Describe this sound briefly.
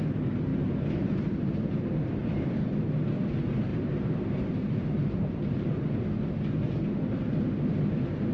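Washington State Ferries car ferry underway, its engines and hull giving a steady low drone that holds even throughout.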